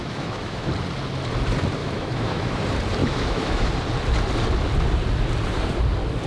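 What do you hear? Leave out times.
Express cruiser motor yacht running at speed through rough water: a low engine drone under the rush of spray and waves, with wind buffeting the microphone.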